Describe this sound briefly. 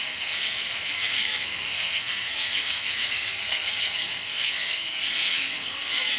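Night insect chorus: a steady high-pitched pulsing trill.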